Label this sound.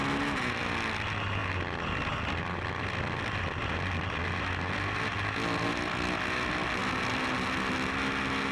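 race car engine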